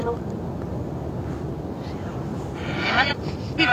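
Two short, high voice-like sounds over faint background hiss: one lasting about half a second around three seconds in, and a shorter one at the very end.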